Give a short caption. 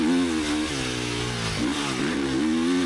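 GasGas 450 motocross bike's single-cylinder four-stroke race engine being ridden hard.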